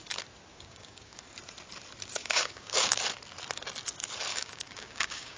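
Dry, papery onion skin being peeled and torn off by hand, in several short crackling, crinkling bursts, the loudest around the middle.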